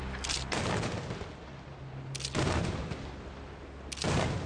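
Aerial firework shells bursting: three loud bangs about a second and a half apart, each dying away in a long rumbling echo, with a sharper crack just before the first two.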